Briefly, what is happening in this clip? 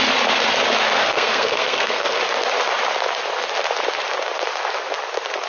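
The fade-out of an ambient chill track: a rain-like hiss with scattered crackles.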